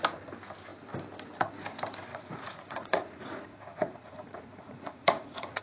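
A handful of short, light clicks and knocks, scattered irregularly, from hands handling small parts and fittings on a motorcycle's front end.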